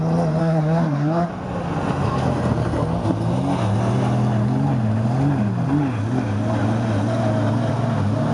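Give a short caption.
Engines of GAZ-51 autocross race trucks running hard on a dirt track. The engine pitch climbs and drops again and again as the trucks accelerate.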